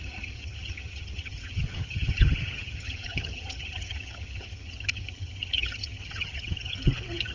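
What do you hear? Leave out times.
Muffled water noise heard from under the surface: a faint steady hiss with bubbling and gurgling, broken by a few short, louder swishes of water movement.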